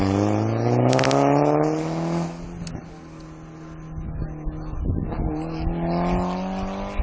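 Rally car engine accelerating hard as it passes, its pitch rising as it pulls away, then fading out about two and a half seconds in, with a single sharp crack partway through. A second rally car's engine then builds up, rising again toward the end.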